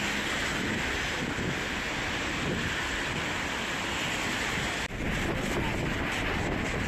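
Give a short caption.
Wind buffeting the microphone over a steady rushing noise of rain.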